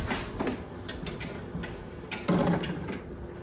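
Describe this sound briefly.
Grandfather clock movement ticking faintly.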